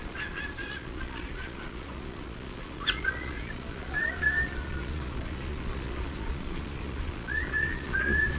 Isle of Mull, UK - wind ... rain ... curlews ... soundscape ...
Wind ... rain ... curlews ... soundscape ... Dervaig lochan ... parabolic on tripod ... bird calls from ... greylag goose ... mallard ... snipe ... greenshank ... redshank ... grey heron ... tawny owl ...
11 September 2007, 05:40